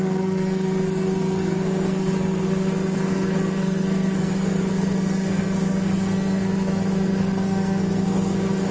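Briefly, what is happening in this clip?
1974 Wayne wood chipper running steadily at high speed.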